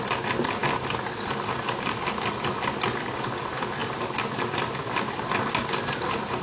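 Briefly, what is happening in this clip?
Meccano 3,125:1 reduction gearbox turned fast by hand at its input: brass pinions meshing with large gear wheels in a steady, dense clatter of ticks with a thin steady whine. At this ratio, many turns of the input move the output shaft only a fraction of a turn.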